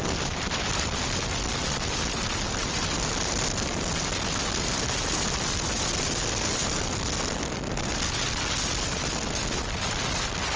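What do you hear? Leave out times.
Heavy wind rushing over the microphone of a BMW R1200GS Adventure at road speed, with the bike's boxer-twin engine running underneath.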